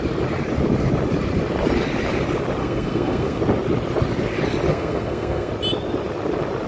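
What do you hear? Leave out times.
Motorcycle riding in traffic: its engine running under a rumble of wind and road noise.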